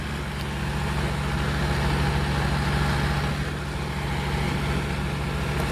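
Heavy diesel truck engines running steadily at low revs, a deep even hum that swells slightly after about a second.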